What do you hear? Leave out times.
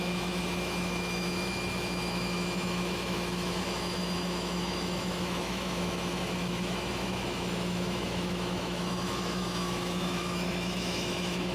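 Table saw running steadily, with its overhead dust-collection hood drawing air.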